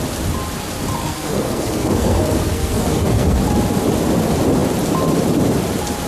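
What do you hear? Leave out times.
Rolling thunder over steady rain.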